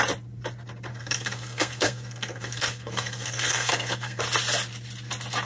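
Cardboard shipping box being opened by hand: tape slit and torn, flaps pulled back and packing material crinkled and rustled, with a sharp click about two seconds in.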